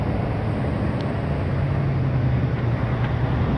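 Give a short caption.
A low, steady rumble that grows gradually louder, mixed with wind noise on the microphone.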